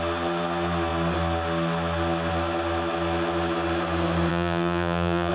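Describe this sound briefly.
Quadcopter motors and propellers hovering, heard from the aircraft's own camera: a loud, steady multi-tone hum whose pitch wavers slightly as the motors adjust.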